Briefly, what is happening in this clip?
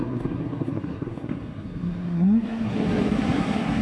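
Rally car engines driven hard on a gravel stage. First a Subaru Impreza rally car, its revs climbing and dropping through gear changes.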